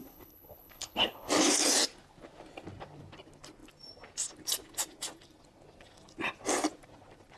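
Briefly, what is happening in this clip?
Close-miked eating: irregular chewing and crunching with many small clicks, broken by a few louder noisy rustling bursts, two of them close together late on.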